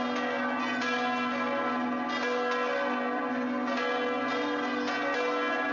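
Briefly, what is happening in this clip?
Bells of Prato Cathedral (Duomo di Santo Stefano) ringing a festive full peal, the 'plenum'.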